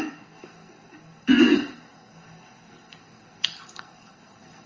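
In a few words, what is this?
cough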